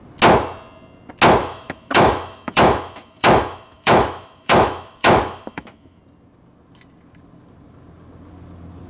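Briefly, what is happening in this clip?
Springfield Armory Hellcat 9mm pistol firing eleven shots, each a sharp crack with a short ringing tail.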